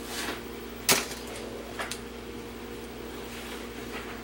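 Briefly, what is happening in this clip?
Small clicks from handling a battery circuit's wires and toggle switch.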